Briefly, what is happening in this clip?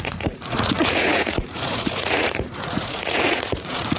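'Kiss Me' consumer fireworks cake firing.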